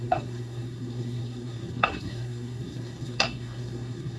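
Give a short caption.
Wooden spoon stirring diced eggplant and zucchini in a nonstick skillet.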